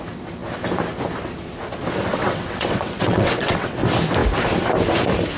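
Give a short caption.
Stiff new selvedge denim jeans rustling and swishing as they are stepped into and pulled up, with bare feet shuffling on a rug.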